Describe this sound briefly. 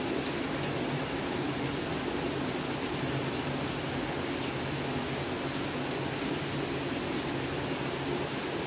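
Heavy rain pouring down steadily, an unbroken hiss of downpour.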